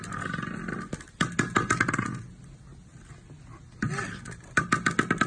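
Young tiger growling: two rasping growls, the second starting about four seconds in, each breaking into a fast pulsing rattle.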